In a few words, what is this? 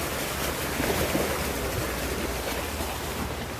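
boat wake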